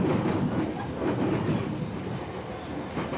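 Passenger train carriage in motion: a steady running rumble with the clickety-clack of the wheels over the rails.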